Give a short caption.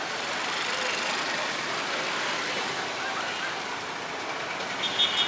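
Busy city street traffic: a steady wash of engine and road noise from passing vehicles.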